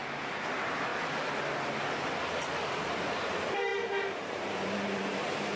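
Heavy road traffic passing close by, a steady loud rush of tyres and engines. About four seconds in a vehicle gives a short horn toot, and then an engine drones low as a vehicle passes.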